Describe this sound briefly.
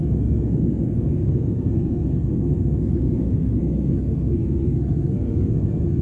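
Steady low rumble of a jet airliner in flight, heard inside the passenger cabin: engine and airflow noise.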